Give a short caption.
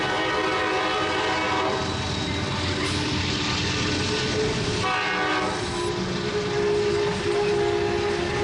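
CSX freight train's diesel locomotives rumbling closer and growing louder.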